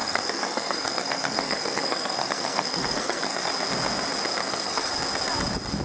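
CO2 laser marking machine running while it engraves wood: a steady mechanical hiss with a thin high whine and fine rapid ticking. Near the end the high whine drops away and a lower rumble takes over.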